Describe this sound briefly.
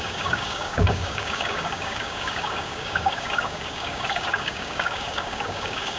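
Water rushing and trickling along a racing canoe's hull as it is paddled, with small splashes and drips from the paddle strokes.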